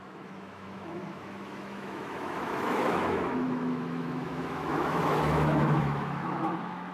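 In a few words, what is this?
car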